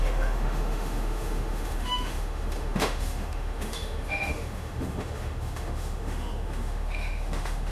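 Inside an Alexander Dennis double-decker bus standing with its engine running: a steady low engine hum, a sharp knock about two and a half seconds in, and a few short beeps now and then.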